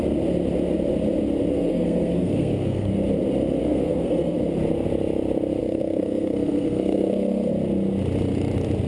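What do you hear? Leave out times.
Enduro motorcycle's engine running under way as it is ridden, loud and steady, its pitch shifting up and down with the throttle.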